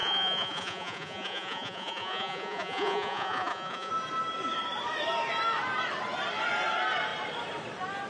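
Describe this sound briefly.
Stadium crowd chatter, cut through by a referee's whistle.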